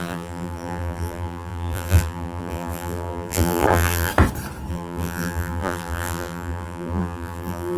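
Cardboard being handled on a tabletop: light rustles and a few sharp knocks, the loudest two about three and a half seconds in as the cardboard box is set down.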